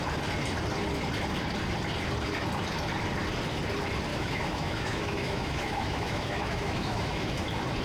Sound effects > Natural elements and explosions
250629 Albi Rue Rinaldi pontvieux - underground water - Mke600
Subject : Recording a closed Culvert Date YMD : 2025 June 29 Sunday Morning (07h30-08h30) Location : Albi 81000 Tarn Occitanie France. Sennheiser MKE600 with stock windcover P48, no filter. Weather : Sunny no wind/cloud. Processing : Trimmed in Audacity. Notes : There’s “Pause Guitare” being installed. So you may hear construction work in the background. Tips : With the handheld nature of it all. You may want to add a HPF even if only 30-40hz.
2025, closed, 81000, Sunday, Shotgun-mic, MKE600, Early-morning, June, underground, Albi, Occitanie, France, Outdoor, Hypercardioid, Morning, water, stream, Culvert, City, Tarn